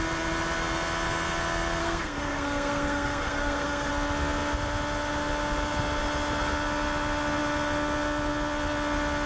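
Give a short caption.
Yamaha FZR250R's 250 cc inline-four engine held at high revs while riding uphill, a steady high-pitched wail over rushing wind.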